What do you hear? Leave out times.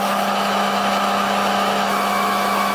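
Metal lathe running steadily, a hum with a held whine, while a tool turns a metal roller for a belt sander.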